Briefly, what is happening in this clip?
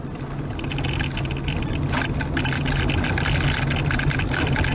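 Road and tyre noise heard inside a Honda Freed Hybrid's cabin as it drives.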